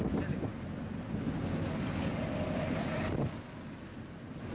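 Cabin noise of a car driving at speed: a steady rush of engine and road noise that drops suddenly to a quieter level about three and a half seconds in.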